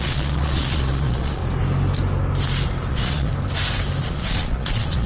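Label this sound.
footsteps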